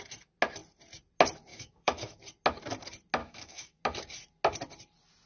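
A cleaning brush scraping and poking along the metal fins of a heat pump tumble dryer's heat exchanger in quick, scratchy strokes, about two to three a second, clearing out lint and debris. The strokes stop a little after four and a half seconds in.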